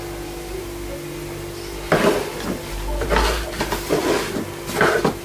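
Plastic stackable storage containers being handled: after a quiet start with a faint steady hum, a series of separate clacks and knocks, the loudest near the end.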